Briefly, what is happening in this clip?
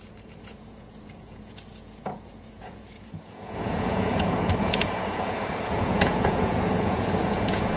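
Garlic cloves being peeled by hand, the papery skins crackling in scattered small clicks.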